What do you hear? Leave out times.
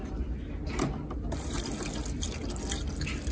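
Water pouring from a plastic jug into a plastic seedling tray, a faint steady trickle and splash.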